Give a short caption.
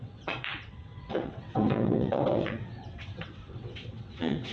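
Pool shot.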